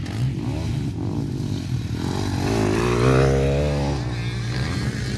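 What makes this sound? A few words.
dirt bike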